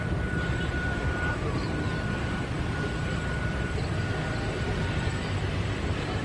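Steady low engine rumble from passing motorbikes and a car and a jet airliner moving on the apron, with a faint thin whine that comes and goes.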